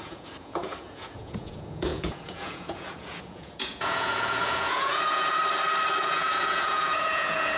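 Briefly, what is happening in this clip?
A few light knocks and taps.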